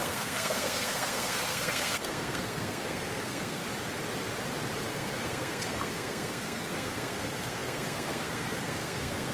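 Steady rushing noise that turns duller and a little quieter about two seconds in.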